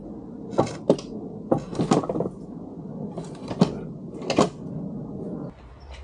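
A dozen or so irregular sharp knocks and clatters over about five seconds, some in quick pairs, then they stop.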